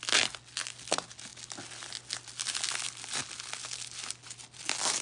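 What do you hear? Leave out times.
Plastic wrap and foil packing being torn and crinkled by hand.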